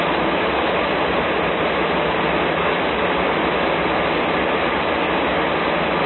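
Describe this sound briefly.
Steady, even noise of idling semi-truck engines.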